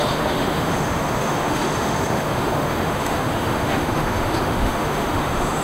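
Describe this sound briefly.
Small birds chirping faintly over a steady low rush of outdoor background noise.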